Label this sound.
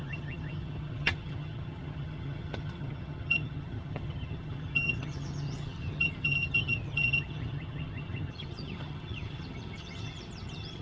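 birds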